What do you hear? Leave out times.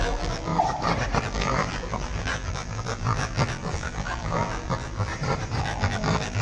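French bulldog panting hard with its face at the wire mesh of its pen, mixed with a quick patter of small clicks and rattles.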